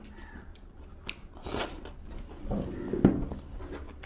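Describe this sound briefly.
Close-up mukbang eating sounds: a person chewing a mouthful of rice eaten by hand, with scattered wet mouth clicks and smacks.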